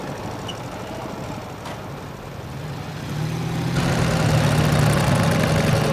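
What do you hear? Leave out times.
Dnepr sidecar motorcycle's flat-twin engine running as the bike rides along, in several cut-together stretches.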